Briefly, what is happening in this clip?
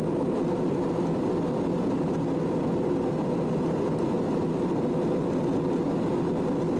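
Airbus A320neo airliner's jet engines running steadily at low power: an even, unchanging rumble with a faint held whine.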